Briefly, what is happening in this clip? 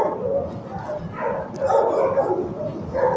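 Many shelter dogs barking and yipping at once in a kennel block, a continuous overlapping din.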